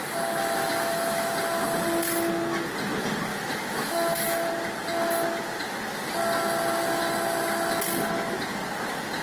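A passenger train's horn, heard from on board, sounding a long blast, two short ones about three and a half seconds in, and another long blast ending near the end, as the train approaches a level crossing. Under it the train runs steadily on the rails, with a few sharp clicks from the wheels.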